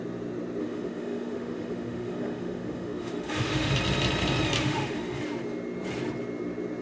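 Electric sewing machine stitching a straight seam through dish-towel cotton in one short run of about a second and a half. Its motor whine rises as it speeds up about halfway in and drops as it stops, over a steady low background hum.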